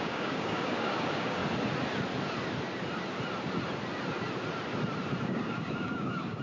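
Heavy surf breaking on a river-mouth bar, with wind buffeting the microphone. Birds start calling repeatedly about five and a half seconds in.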